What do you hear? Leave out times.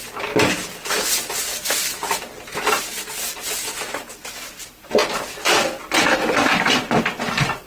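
Handling of a street lamp's hinged clear plastic cover as it is swung up and pressed shut onto the lamp housing: rustling and scraping with a string of sharp knocks and clicks.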